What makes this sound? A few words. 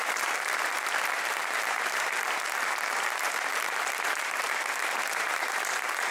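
applause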